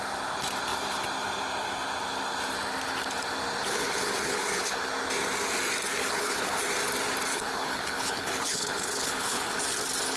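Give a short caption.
Sandpaper held against a walnut handle spinning on a wood lathe, rubbing in uneven swells of hiss over the lathe's steady hum.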